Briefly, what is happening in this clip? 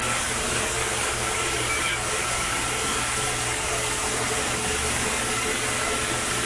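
Tormach PCNC 1100 CNC mill's spindle running a 1/8-inch HSS end mill at 5100 RPM through aluminum: a steady whir with a low hum underneath.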